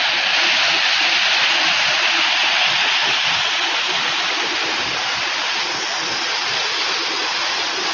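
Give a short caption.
Small waterfall splashing over rock into a shallow pool: a steady rushing of falling water.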